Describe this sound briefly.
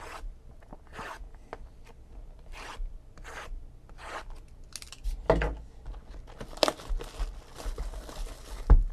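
Plastic wrapping being torn off and crinkled on sealed Panini Contenders Football trading-card boxes, with the cardboard boxes and packs handled. Irregular rustling and tearing, with sharp knocks and clicks.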